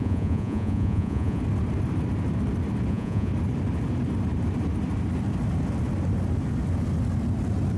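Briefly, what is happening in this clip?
Dirt late model race car's V8 engine running hard as it laps a dirt oval. Its pitch rises and falls as the driver lifts for the turns and accelerates again.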